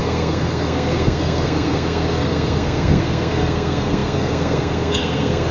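Airbus A320 jet engines running at taxi power: a steady, even engine noise with a low hum that holds level throughout. A single short high click sounds about five seconds in.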